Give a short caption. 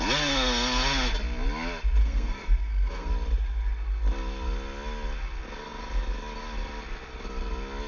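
A few scattered knocks and clunks.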